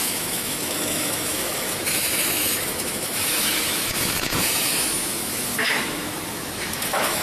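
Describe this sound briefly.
Arc welding on a steel trailer main beam: a steady crackling hiss with short sputters, over the continuous noise of the workshop and a few metallic clanks.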